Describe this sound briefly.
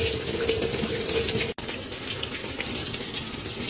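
Top-loading washing machine filling: water pours steadily from the fill inlet and splashes onto the bottom of the empty stainless steel tub.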